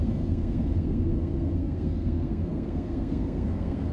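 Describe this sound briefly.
Paris Métro train running through a tunnel, heard from inside the carriage.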